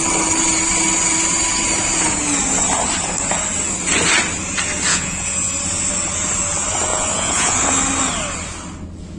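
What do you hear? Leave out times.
Small electric drive motor and gearbox of a homemade radio-controlled tractor whining steadily as it drags a leveller blade through loose soil.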